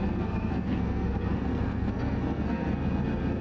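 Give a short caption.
KTM 1290 Super Adventure's V-twin engine running through an Akrapovic exhaust, heard from on board while riding. The engine note rises and falls gently with the throttle.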